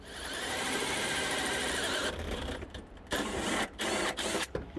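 Power drill spinning a 3/4-inch hole saw as it cuts out a pilot hole. There is one long steady run of about two seconds, then a few shorter bursts with brief gaps after a pause.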